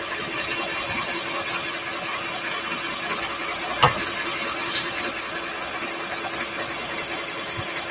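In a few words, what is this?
engine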